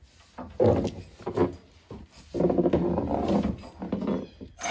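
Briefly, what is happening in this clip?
A man groaning and grunting with effort while climbing down a metal scaffold tower, in drawn-out pitched sounds.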